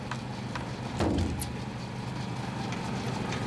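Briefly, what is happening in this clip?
An engine on the bowfishing boat running steadily with a low hum.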